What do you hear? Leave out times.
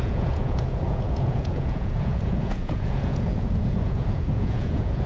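Steady wind rumble buffeting the microphone of a bicycle being ridden, with faint scattered ticks.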